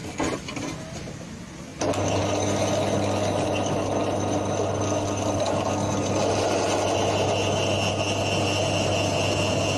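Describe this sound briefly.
Bench drill press running, its freshly changed bit boring through a steel knife blank held in a machine vise.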